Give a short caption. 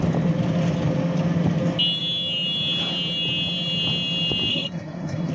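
Steady engine and road noise of a vehicle on the move, heard from on board.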